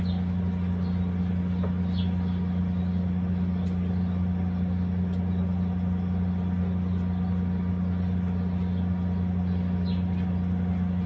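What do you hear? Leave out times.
A steady low machine hum.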